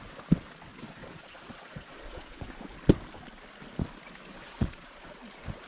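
Waterfall running: a steady rush of falling water, broken by four irregular sharp knocks, the loudest about three seconds in.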